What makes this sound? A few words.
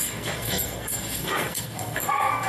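dog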